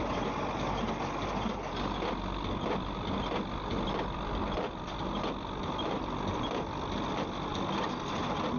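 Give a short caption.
Tractor engine running steadily while driving a New Idea 7210 inline small square baler through its PTO, the baler knocking in a fast, even rhythm as its plunger packs hay.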